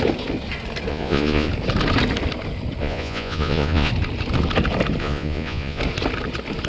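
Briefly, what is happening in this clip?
Mountain bike riding over rough ground: wind buffeting the microphone, with the bike rattling and knocking all through.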